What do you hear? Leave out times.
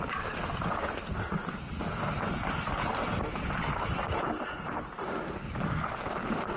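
Enduro mountain bike descending a rough forest trail at race speed: wind rushing over the microphone and tyres rolling over dirt and rock, with frequent knocks and rattles from the bike as it hits bumps.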